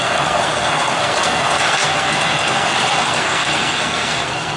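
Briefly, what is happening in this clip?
HO scale model train running along the track, a steady hum of motor and wheels on rail.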